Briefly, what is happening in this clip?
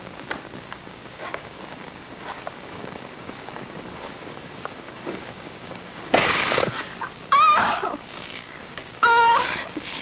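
Steady hiss of an old film soundtrack.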